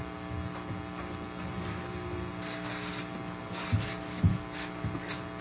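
Steady electrical mains hum in a quiet pause, with a few faint short knocks in the second half.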